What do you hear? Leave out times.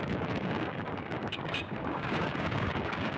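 Strong wind buffeting on the microphone over the steady rumble of a moving vehicle on the road.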